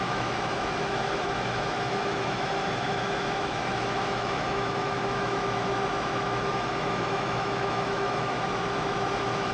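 Steady fan-like hiss with a faint hum at a few fixed pitches, unchanging throughout.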